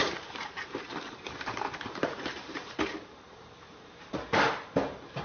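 Cardboard packaging being handled: scattered rustles, scrapes and light knocks, with one louder rustle about four and a half seconds in.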